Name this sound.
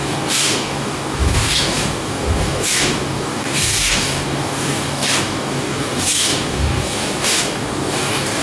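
staff swings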